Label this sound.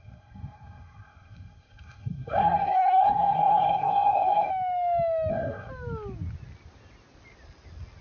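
cattle call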